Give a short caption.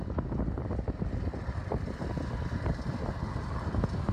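Tractor's diesel engine running while pushing back a jet, under heavy wind buffeting on the microphone.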